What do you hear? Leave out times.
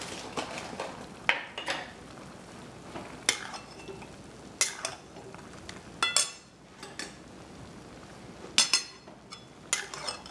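Metal spatula scraping and knocking against a steel kadai as chicken, tomatoes and spice masala are stirred, over a steady low sizzle of frying.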